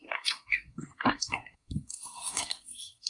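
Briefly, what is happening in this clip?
Close-miked biting and chewing of a green tea chocolate ice cream bar, with irregular, rapid crunching of the frozen bar.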